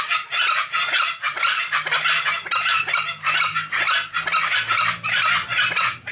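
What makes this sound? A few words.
junglefowl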